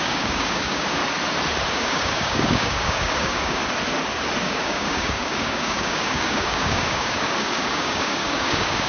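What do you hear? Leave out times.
Wake water rushing and foaming steadily behind a sailing catamaran making about 9 knots under sail.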